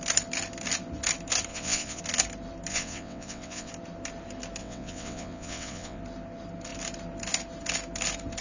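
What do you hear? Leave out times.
Plastic stickerless 3x3 Rubik's cube being turned by hand: quick clicks and clacks as the layers turn and snap into line, in fast flurries with a couple of short pauses.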